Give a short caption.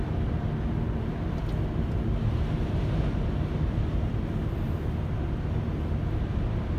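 Steady road and engine noise inside a moving car's cabin: a low, even rumble of tyres and engine at cruising speed.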